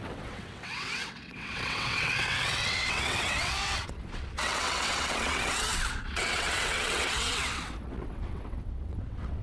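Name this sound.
power saw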